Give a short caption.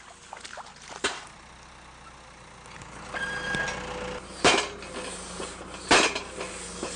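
Tractor-mounted hydraulic post driver knocking a wooden fence post into the ground: sharp knocks of the drop weight on the post top.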